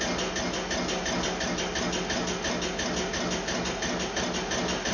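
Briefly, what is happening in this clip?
Air-driven liquid pump cycling in a fast, even rhythm of strokes over a steady hum, pumping water into a pipe sample under burst test while the sample swells and the pressure falls.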